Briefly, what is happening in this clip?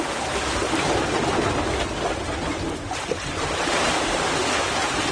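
Sea surf surging and churning white through a narrow gap between coral rocks, a steady loud wash, with wind buffeting the microphone.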